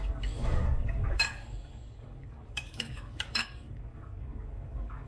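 Metal spoon clinking and scraping against a ceramic bowl as cubed raw salmon is stirred and tossed. The clinks come in scattered bunches, with a sharp one about one and a half seconds in and a few more a little past the middle.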